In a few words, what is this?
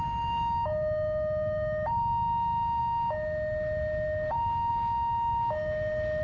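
crossing alarm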